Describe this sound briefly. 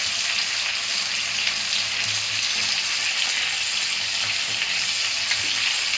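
Potato pieces and spices sizzling in hot mustard oil in a kadai, stirred and scraped with a spatula: a steady frying hiss broken by short scraping strokes against the pan.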